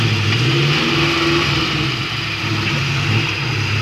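Suzuki Jimny's engine working under load as it climbs a rocky off-road trail. The revs dip about halfway through, then rise again.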